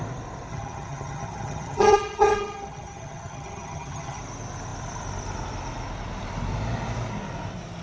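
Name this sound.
truck engine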